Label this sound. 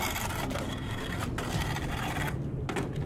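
chair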